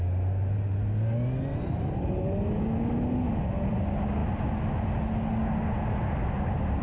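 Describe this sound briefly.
Sport motorcycle engine accelerating up through the gears under heavy wind noise.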